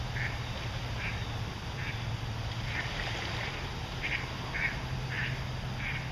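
A duck quacking in a long series of short calls, about one or two a second, over a low steady hum.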